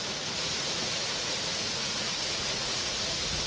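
Whitewater rapid rushing steadily: a standing wave of churning white water.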